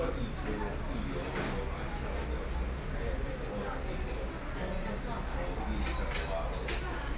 三星蔥牛肉麵館, Jiaoxi Township - In the restaurant
In the restaurant, Traffic Sound
Sony PCM D50+ Soundman OKM II